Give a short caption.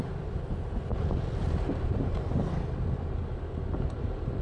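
Honda scooter's engine running steadily at an even cruising speed of about 47 km/h, with wind noise on the microphone.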